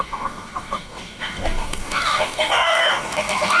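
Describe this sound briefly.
Chickens clucking, with a rooster crowing.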